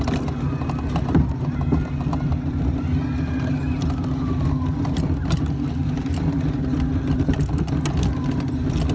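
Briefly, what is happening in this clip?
Vehicle engine running steadily as it drives along, a constant low drone with a few light knocks.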